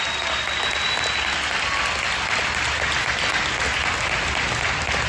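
A crowd clapping along in time, a steady beat of about four claps a second that grows sharper after the first couple of seconds, over the general noise of a large audience.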